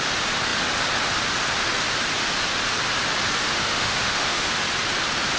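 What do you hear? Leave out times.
Steady rain: an even, unbroken hiss of falling rain, with no single drops standing out.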